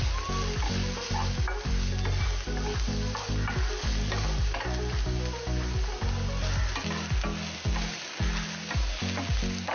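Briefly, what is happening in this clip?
Chopped onions, garlic, green chillies and curry leaves sizzling in hot coconut oil in a nonstick pan, stirred with a wooden spatula that scrapes and taps against the pan now and then.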